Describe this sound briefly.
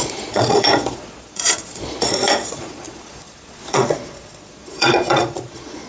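A hot steel bar is levered around a pipe held in a vise with a bending fork, giving scattered metal clinks and scrapes where the fork and bar hit the pipe.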